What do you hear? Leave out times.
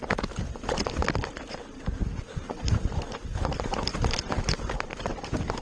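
Enduro mountain bike clattering down a rough dirt trail at speed: a dense run of irregular knocks and rattles from the bike's frame, chain and suspension as the tyres hit roots and bumps.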